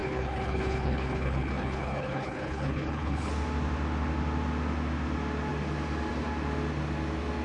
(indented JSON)
{
  "title": "Antoniusschacht, Zürich, Schweiz - Tunnelbau S-Bahn",
  "date": "1987-05-12 14:33:00",
  "latitude": "47.37",
  "longitude": "8.56",
  "altitude": "430",
  "timezone": "Europe/Zurich"
}